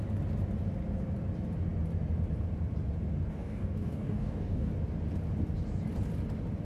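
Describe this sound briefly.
Steady low rumble of a moving road vehicle heard from inside its cabin, engine and tyre noise running at an even cruising pace.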